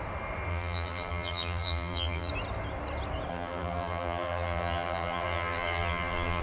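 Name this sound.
jet engine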